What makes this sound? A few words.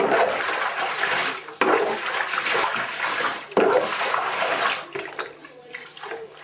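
water splashing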